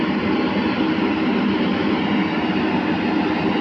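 Tata Hitachi EX210LC crawler excavator working with its bucket pressed against the road, its diesel engine and hydraulics making a loud, steady mechanical din.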